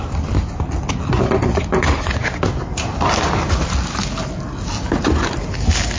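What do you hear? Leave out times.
Hands opening a small cardboard box and lifting out a phone wrapped in bubble wrap: scattered clicks and taps of cardboard flaps, with rustling and crinkling of the plastic wrap.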